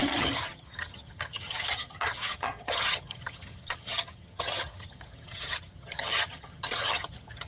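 A metal spoon tossing crab salad in an aluminium bowl: irregular clinks and scrapes of the spoon against the bowl's side as the mix is scooped and dropped, several a second, the loudest just after the start.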